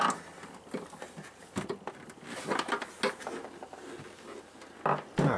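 Plastic housing of a Hunter 32500 evaporative humidifier being handled and fitted back together: a string of irregular clicks, knocks and rattles, louder near the end.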